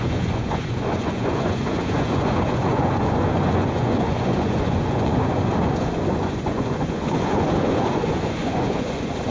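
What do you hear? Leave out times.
Dog sled gliding over packed snow behind a running team: a steady rushing and scraping of the runners with wind on the microphone.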